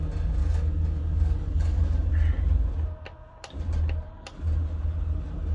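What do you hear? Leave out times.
Stepper motors of a home-built CNC plasma table driving the gantry as it is jogged into position with a handset.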